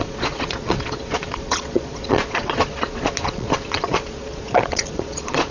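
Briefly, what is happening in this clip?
Close-miked biting and chewing of firm, crisp grapes: many short crunches and wet pops as the grapes are bitten through and chewed.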